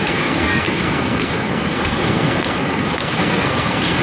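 Small waves breaking and washing up a sandy beach, a steady rush of surf.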